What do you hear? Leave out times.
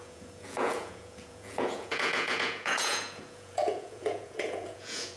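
Kitchen food-prep clatter: sharp knocks of jars, bottles and a plastic container being handled and set down on the counter.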